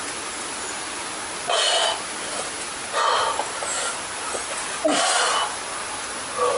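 Three short, forceful breaths, about one and a half, three and five seconds in, the last the loudest.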